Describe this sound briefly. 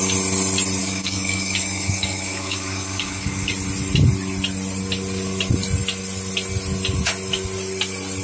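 Electric bucket milking machine running.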